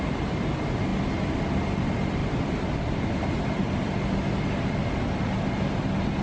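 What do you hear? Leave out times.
Steady airliner cabin noise inside a Boeing 777: an even rushing hum with a constant low drone and a faint high whine.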